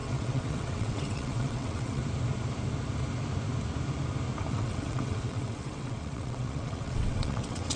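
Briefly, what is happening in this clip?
Metal tongs clinking against a stainless-steel pot about half a dozen times as the contents are turned, over a steady low rumble.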